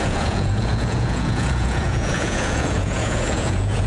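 River ferry's engine running steadily with a low hum, under a dense steady rush of noise.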